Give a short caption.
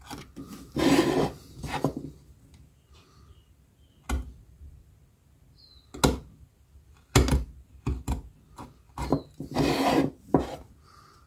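Wooden parts being handled and worked by hand: scattered light knocks and clicks.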